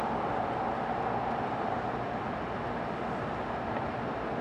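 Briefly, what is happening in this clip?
Steady running noise heard inside the passenger cabin of a 700 series Tokaido Shinkansen travelling at speed: an even rumble and rush of air and rails.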